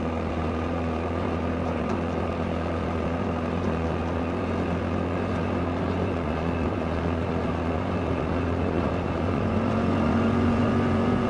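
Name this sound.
go-kart engine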